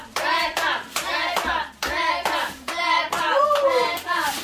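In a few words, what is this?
clapping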